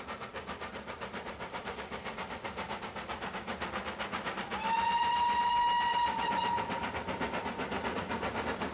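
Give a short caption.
GWR Manor class 4-6-0 steam locomotive No. 7812 'Erlestoke Manor' working a train, its steady exhaust beats growing louder as it approaches.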